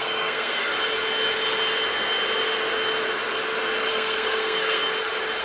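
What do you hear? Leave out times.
Hoover FloorMate wet hard-floor cleaner running steadily: a constant motor whine over the hiss of its suction.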